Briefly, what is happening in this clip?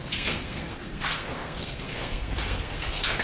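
Irregular footsteps and scuffs on a gritty, debris-strewn concrete floor: a string of short crunches and clicks at uneven intervals.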